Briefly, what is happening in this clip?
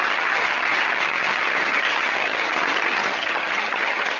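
Audience applauding.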